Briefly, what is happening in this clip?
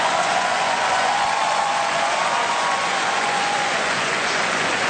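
Audience applauding steadily after a punchline, with a few voices cheering over it.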